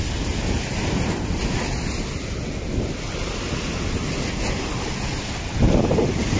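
Choppy sea waves washing and breaking at the shore, with strong wind buffeting the microphone; a louder rush about five and a half seconds in.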